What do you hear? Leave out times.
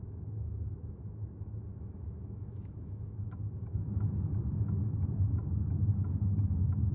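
Cabin noise of an Alfa Romeo Tonale on the move.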